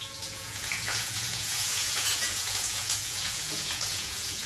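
Chopped garlic and ginger sizzling in hot oil in a non-stick wok, with scattered small crackles, while a silicone spatula stirs them.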